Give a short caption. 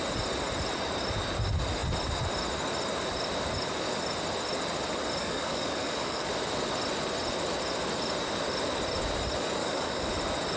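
Crickets chirping steadily in the grass, a high, evenly pulsing trill over a steady background rush.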